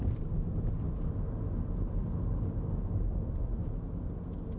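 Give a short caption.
Steady low road and engine rumble heard inside the cabin of a moving Honda car.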